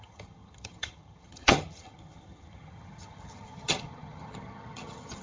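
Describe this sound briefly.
Plastic bottom cover of an MSI Creator 15 OLED laptop being pried off with plastic tools, with irregular sharp clicks and snaps as the clips come loose and the case is handled.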